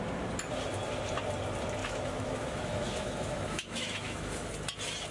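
Chopped beans and carrots sizzling in hot oil in a large wok, stirred and tossed with a spatula scraping against the pan.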